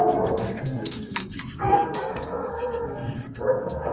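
Dogs in an animal shelter's kennels, with short whines and barks, mixed with scattered sharp clicks and taps.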